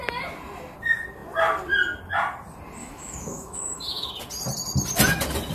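Several short bird calls and whistles, then a rustling burst near the end as the goshawk's wings flap when it leaves its perch.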